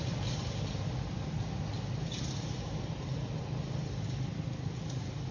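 Steady low outdoor rumble, with a couple of faint brief rustles about half a second and two and a half seconds in.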